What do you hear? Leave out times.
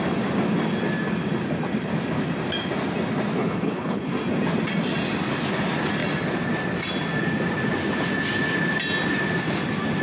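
Freight cars of a mixed freight train rolling past over a grade crossing: a steady rumble of wheels on rail with scattered clanks and clicks.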